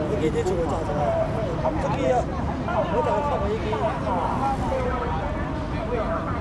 Sec., Jianguo S. Rd., Da’an Dist. - the corner of the road
Traffic Sound, In the corner of the road, Reporters interviewed, Election Parade
Zoom H4n + Rode NT4
Taipei City, Taiwan, January 2012